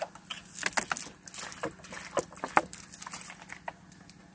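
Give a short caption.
Water splashing and dripping as freshly picked plant shoots are washed by hand in a metal mess tin, with irregular sharp clinks and splashes. A steady low hum runs underneath.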